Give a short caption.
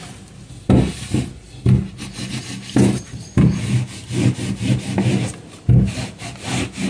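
Electric dry iron pushed back and forth over cotton fabric on a padded surface, its soleplate scraping across the cloth with irregular dull knocks as it is pressed down and shifted to fuse interfacing onto a neckline.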